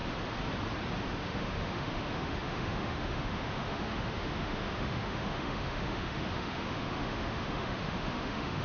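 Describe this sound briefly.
Waterfall plunging into a rocky pool: a steady, unbroken rush of falling water.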